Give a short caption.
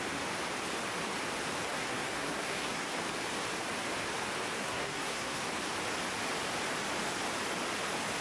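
Steady, loud rush of a big whitewater rapid on the Chattooga River, churning water pouring over and around rocks.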